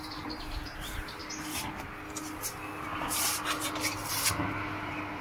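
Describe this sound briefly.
Scattered light metallic clicks and scrapes of an L-shaped key working in a motorcycle's factory frame bolts as they are loosened by hand.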